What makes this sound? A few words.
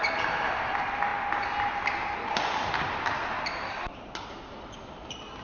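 crowd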